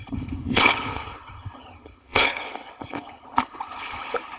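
Two shotgun shots about a second and a half apart, each a sharp crack with a short echoing tail, then a fainter third crack about a second later.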